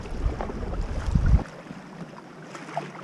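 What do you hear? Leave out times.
Water sloshing and lapping around a kayak being paddled, with paddle strokes splashing.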